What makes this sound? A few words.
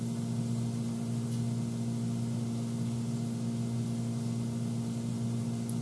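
electrical hum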